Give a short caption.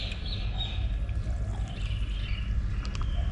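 Birds chirping in several short spells, over a steady low rumble of wind on the microphone.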